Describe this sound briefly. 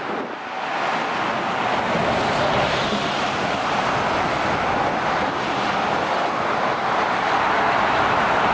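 Motorway traffic.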